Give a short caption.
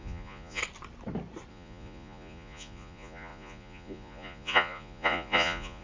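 A person chewing food close to the microphone: scattered wet smacks and clicks of the mouth.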